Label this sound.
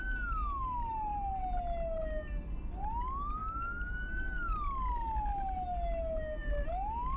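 siren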